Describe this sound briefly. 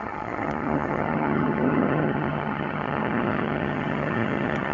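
Four-engined Airbus A340 jetliner climbing out after takeoff and passing overhead.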